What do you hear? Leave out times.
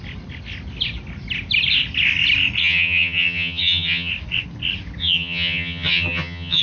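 Small bird chirping.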